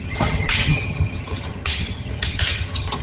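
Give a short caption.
Soft taps, clicks and rustles as hands handle fresh flowers in a wicker basket and a wooden cutting board on a wooden table. A few bird chirps come in between.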